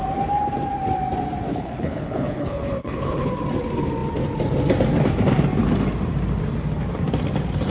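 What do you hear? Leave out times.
Japanese police patrol car sirens wailing, slowly rising and falling in pitch over steady street traffic noise.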